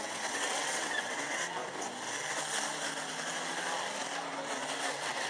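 Banger racing cars running and revving their engines around the track, heard over the fence, with nearby spectators talking.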